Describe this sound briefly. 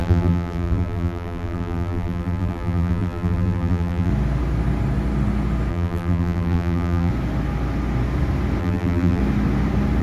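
Inside an MTR Island Line M-Train electric multiple unit pulling out of the station: a steady low rumble of the moving car.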